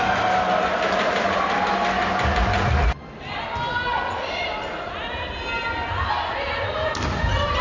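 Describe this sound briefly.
Indoor volleyball rally in a large sports hall: sharp slaps of the ball being struck over a packed crowd's shouting and cheering.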